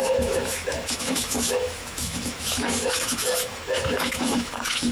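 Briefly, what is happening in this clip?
A sheet of paper being folded by hand: soft rustling and sliding as fingers smooth the paper, with short crisp crinkles and taps as creases are pressed flat.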